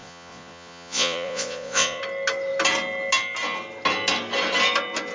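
A new steel band-saw blade clinking, scraping and ringing against the metal guides and wheel housing of a Wood-Mizer portable sawmill as it is slid into place. The clatter starts about half a second in, with a steady metallic ring hanging under the clicks.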